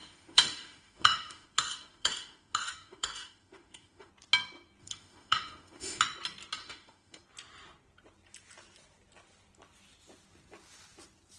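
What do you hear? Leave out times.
Metal spoon and fork scraping and clinking against a ceramic plate while scooping up food.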